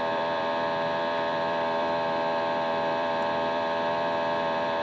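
Steady faint electrical hum with light hiss, made of several fixed tones.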